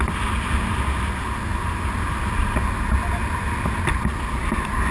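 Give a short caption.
Steady rush of wind over an action camera's microphone from the airflow of a tandem paraglider in flight, with a low rumble.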